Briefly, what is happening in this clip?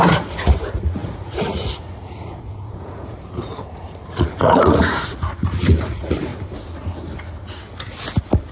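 French bulldog puppy growling in play while mouthing a slipper.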